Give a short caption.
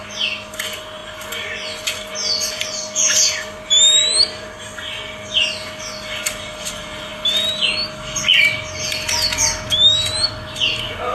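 Small songbirds chirping and twittering in a dense, continuous run of short high calls.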